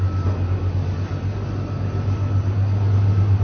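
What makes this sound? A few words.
vehicle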